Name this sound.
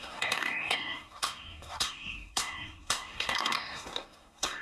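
hammer on anvil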